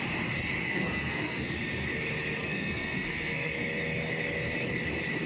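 Steady on-board running noise of a moving road vehicle: a low engine hum under wind and road noise, holding an even speed.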